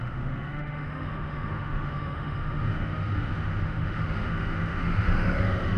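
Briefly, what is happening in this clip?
An engine running steadily.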